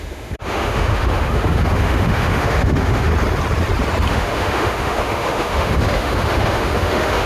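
Wind buffeting the microphone over the wash of sea waves on a rocky shore, a steady gusty rush that starts abruptly under half a second in.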